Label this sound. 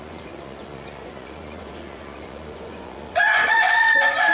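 rooster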